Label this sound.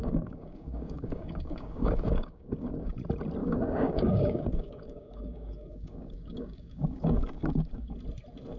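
water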